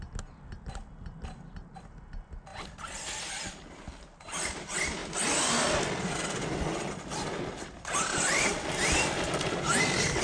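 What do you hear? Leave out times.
Electric RC monster truck driven in repeated short bursts of throttle, its motor whining upward in pitch with each burst.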